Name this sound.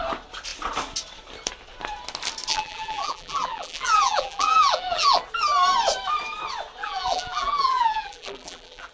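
puppy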